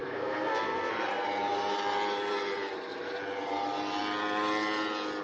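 MotoGP racing motorcycles going by at high revs, their four-cylinder engines' note rising and falling in pitch. It swells twice and drops away near the end.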